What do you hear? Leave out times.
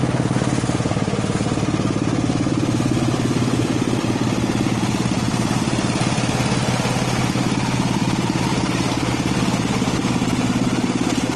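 Tractor-driven threshing machine running steadily under load with a constant low hum, as dry crop stalks are fed into its drum and chaff is blown out.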